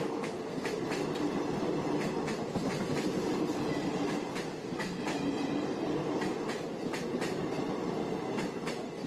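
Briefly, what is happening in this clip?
Indian Railways express passenger train passing at speed close by.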